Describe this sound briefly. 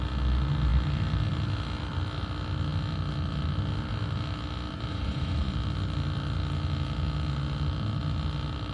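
A steady machine hum.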